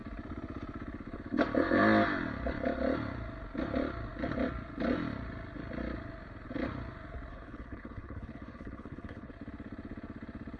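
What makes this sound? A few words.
dirt bike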